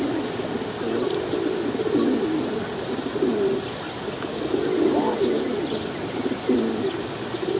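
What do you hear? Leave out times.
Feral rock pigeons cooing, repeated low warbling coos one after another.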